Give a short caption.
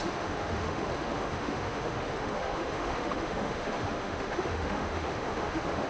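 Crested jay (cililin) calls over steadily flowing water.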